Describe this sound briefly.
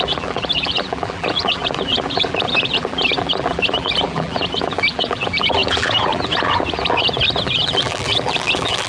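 A brood of young chicks peeping continuously, many high cheeps overlapping, with rapid tapping of their beaks pecking feed off a plastic basin.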